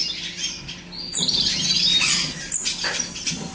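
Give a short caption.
Several European bee-eater nestlings giving their rolling "gyurgyu" food-begging calls.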